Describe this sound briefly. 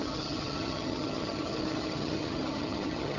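Boeing 777-200 airliner's jet engines running with a steady whine over a loud rushing noise as it is pushed back by a tug.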